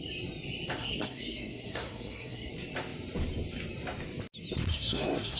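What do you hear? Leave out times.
A chicken's chick peeping in rapid high chirps, with lower clucking, over a steady drone of insects.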